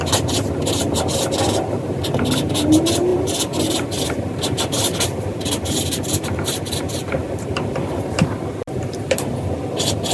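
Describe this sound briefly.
A felt-tip marker writing on a tabletop dry-erase easel pad, faint and scratchy. The strokes are irregular, with short pauses between words.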